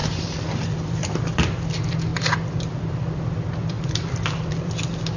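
Scattered small clicks and crackles of food being handled and eaten, with a stronger click about one and a half seconds in, over a steady low hum.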